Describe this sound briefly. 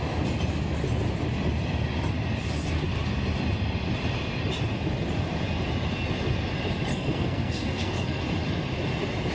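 Double-stack intermodal freight train cars rolling past at speed: a steady, loud rumble and rattle of steel wheels on rail, with scattered clicks over the rail joints.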